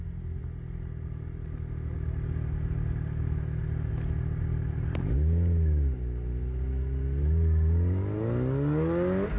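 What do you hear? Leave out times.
Motorcycle engine heard from the rider's seat, over a low rushing noise.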